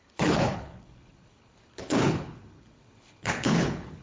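Three loud, sudden thuds in a reverberant hall: one just after the start, one about two seconds in, and a quick double near the end, each ringing out briefly.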